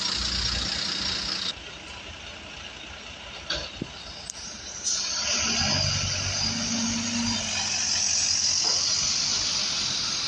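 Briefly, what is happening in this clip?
Wright Gemini 2 double-decker bus idling at a stop.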